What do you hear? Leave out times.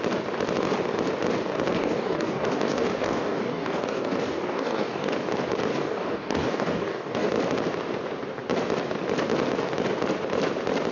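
Fireworks display going off continuously: dense, rapid crackling and popping from fountains and bursting shells.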